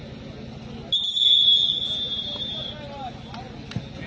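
A referee's whistle gives one long, steady blast of just under two seconds, starting about a second in, over crowd noise. In kabaddi this marks the end of a raid in which the raider has been tackled.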